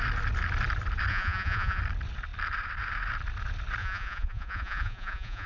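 Wind buffeting the microphone of a camera mounted on a moving wingfoil rider, a steady low rumble, over the hiss of water rushing past the board.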